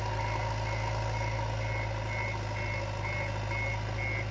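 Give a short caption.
JCB 3DX backhoe loader's diesel engine running steadily as the machine moves over dirt, with its reversing alarm beeping in a regular series for the first two-thirds.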